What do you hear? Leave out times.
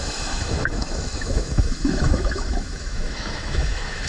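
Muffled underwater sound heard through a submerged camera: a low, steady rumble of moving water, with a few sharp clicks.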